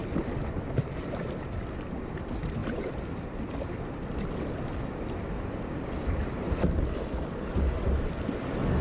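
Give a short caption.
Shallow river rapids rushing and splashing around a kayak as it is paddled through, with a deep wind rumble on the microphone.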